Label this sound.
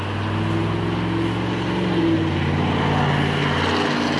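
engine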